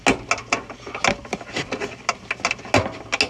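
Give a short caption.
Hands handling a bundle of wires and pushing insulated push-on connectors onto the relay terminals of a microwave control board.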